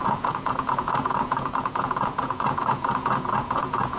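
Homemade alcohol-fired Stirling engine running, its moving parts clicking and rattling in a rapid, even rhythm as the crank turns.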